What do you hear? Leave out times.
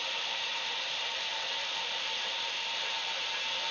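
Angle grinder with a thin cut-off disc cutting through steel plate.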